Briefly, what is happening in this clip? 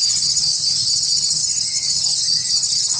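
Steady, high-pitched chorus of insects with a fine rapid pulsing running through it.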